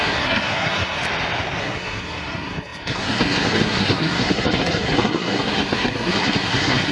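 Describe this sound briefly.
Airbus A320 jet engines running at low power as the airliner rolls and taxis past, a steady rushing noise with a whine.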